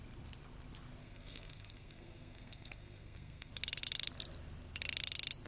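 Rotating diver's bezel of a Seiko Kinetic dive watch being turned with the fingers, ratcheting in two quick runs of rapid fine clicks about three and a half and four and a half seconds in, with a few faint single clicks before them.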